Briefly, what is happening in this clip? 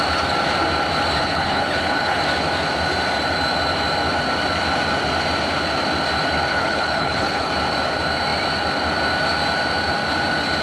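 A string of Chessie System and B&O diesel-electric locomotives running with a freight train, a steady heavy rumble overlaid with sustained high-pitched squealing tones.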